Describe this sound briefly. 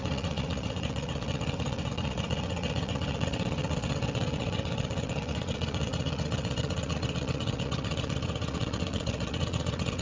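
2001 Mercury 50 hp two-stroke outboard engine idling steadily on a test stand, with water splashing from its lower unit as it runs on a hose water supply.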